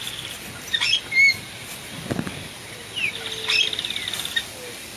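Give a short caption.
Yellow-rumped caciques calling: short rattling trills, quick whistles and gliding notes.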